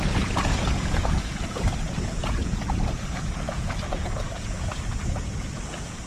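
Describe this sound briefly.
Wind rumbling on the microphone over small, irregular splashes and laps of water, growing gradually quieter.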